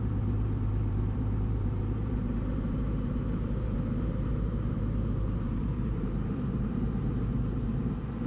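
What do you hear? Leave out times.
Tractor engine running steadily inside the cab, with the steady rush of the newly repaired air-conditioning blower. A few clicks come first.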